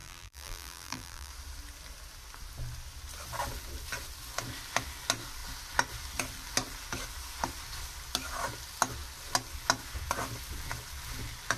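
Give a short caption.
Metal spatula scraping and knocking against a frying pan as scrambled egg bhujiya is stirred, with many irregular sharp clicks over a steady sizzle.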